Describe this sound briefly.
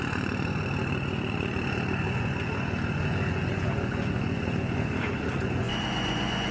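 Cummins diesel pickup engine idling steadily.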